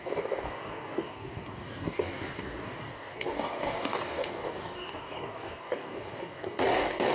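Aerial fireworks going off at a distance: scattered pops and crackling, a sharp crack about four and again about four seconds in, then a quick run of loud bangs near the end.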